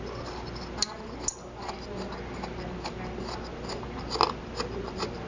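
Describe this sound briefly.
Scattered small clicks and ticks of metal carburetor parts being handled as the brass bowl nut is turned by hand off the aluminium float bowl.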